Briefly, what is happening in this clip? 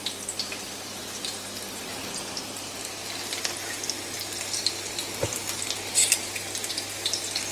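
Crumbed garfish fillets shallow-frying in olive oil in a stainless steel frying pan.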